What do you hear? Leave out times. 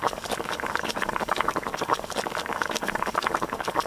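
Water boiling in a pot: a steady, dense bubbling that goes on without a break.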